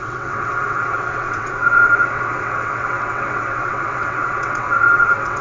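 Receiver static from a Kenwood TS-2000 being tuned across the 80 meter band: a steady, narrow hiss with no signal on frequency. Short high beeps come about two seconds in and again near the end.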